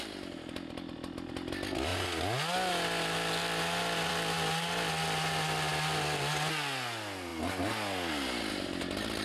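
Husqvarna 181 SE two-stroke chainsaw settling to idle, then revved to full throttle and held steady for about five seconds while cutting through a log of dirty ash. It drops back to idle with a brief blip near the end of the cut. Its chain is dulled by the dirty wood.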